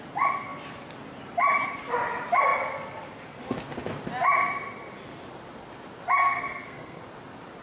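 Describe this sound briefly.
A dog barking in single barks, about seven of them at irregular intervals.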